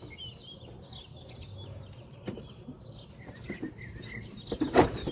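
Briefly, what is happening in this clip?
Small birds chirping in short, scattered calls, with occasional sharp clicks and knocks.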